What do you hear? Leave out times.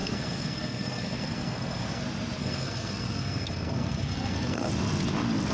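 A group of cruiser-style motorcycles riding slowly past, engines running with revs rising and falling now and then.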